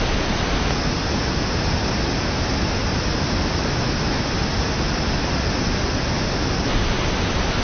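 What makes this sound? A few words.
pink noise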